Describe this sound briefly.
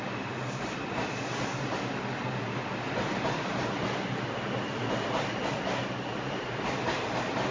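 New York City Subway train pulling out of a station, starting with a steady hum.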